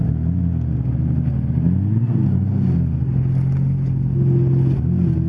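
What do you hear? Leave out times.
SUV engine revving hard under load, its pitch rising and falling, while a stuck Ford Explorer is pulled out on a tow strap.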